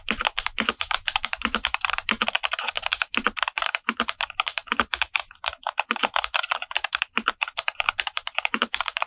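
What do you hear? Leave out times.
Continuous fast typing on a CIY Tester 68 65% mechanical keyboard fitted with stock, unlubricated Jwick Ultimate Black switches and DSA keycaps, with added PE foam in the case and on the PCB. Dense key strokes run throughout.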